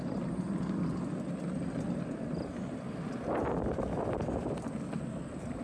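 Steady rumble of wheels rolling on asphalt, with wind buffeting the microphone. It swells louder for about a second midway.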